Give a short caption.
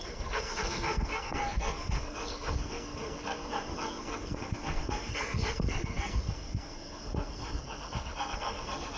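A Rottweiler panting with its mouth open, with scattered light knocks and thumps around it.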